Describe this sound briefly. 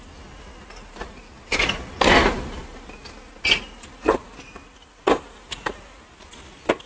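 A tennis ball bounced on a hard court before a serve.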